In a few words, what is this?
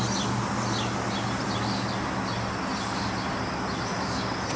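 outdoor ambience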